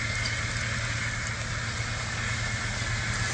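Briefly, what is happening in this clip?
Jeep Wrangler JK's engine running steadily at low speed as it crawls slowly over muddy ruts and rocks.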